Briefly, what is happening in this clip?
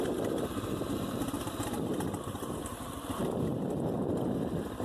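Dirt-style motorcycle engine running while under way, its loudness rising and falling.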